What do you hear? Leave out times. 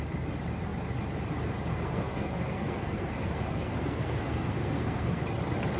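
Scania R480 tipper truck's diesel engine idling, heard muffled from inside the cab.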